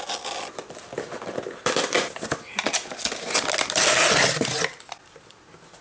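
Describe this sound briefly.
Small scissors snipping through the tape and cardboard of a small box, a run of quick clicks.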